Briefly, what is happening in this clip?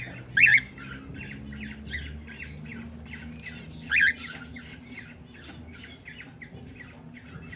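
Cockatiels squawking: a handful of loud, sharp calls over a steady chatter of many small chirps.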